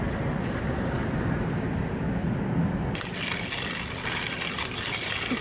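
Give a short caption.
Hand-cranked coffee mill grinding whole coffee beans.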